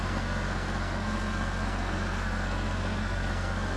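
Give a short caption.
Kubota L3301 tractor's three-cylinder diesel engine running steadily as the tractor moves in on its pallet forks.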